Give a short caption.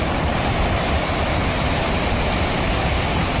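Small river rapids pouring over low rock ledges: a steady rushing of whitewater, even throughout.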